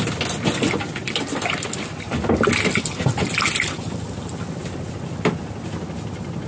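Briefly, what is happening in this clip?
Knocks and clicks of a fishing hand line and tackle being handled on a small wooden boat, over a steady low hum.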